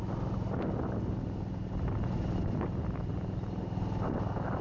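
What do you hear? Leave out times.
Yamaha Virago XV1100's V-twin engine running on the move.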